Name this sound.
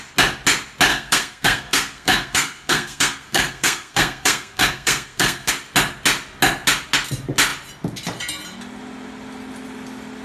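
hammer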